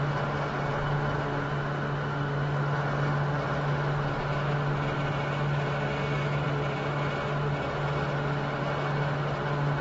a metal bobsled arrives, transporting systems gets activated.
(SD702, SL502 ORTF)